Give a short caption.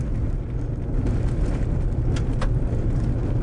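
Low rumble of a car driving, heard inside the cabin.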